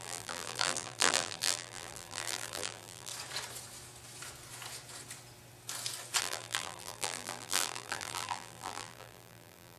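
Blue painter's tape with a paper pattern on it being peeled off a scroll-sawn wooden panel: irregular crackling and crinkling as the tape lifts and the paper tears. The tape has been on for a couple of days, so it comes off a little harder. It stops about nine seconds in.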